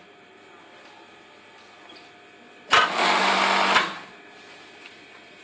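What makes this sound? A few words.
sewing machine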